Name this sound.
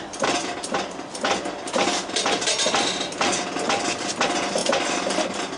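hydraulic press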